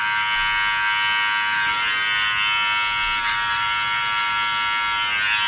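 Wahl Stainless Steel Lithium Ion cordless trimmer running with a steady, high-pitched buzz as its blade cuts the hair along the hairline around the ear.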